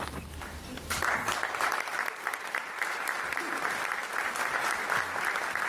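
Audience applauding, the clapping starting about a second in and going on steadily.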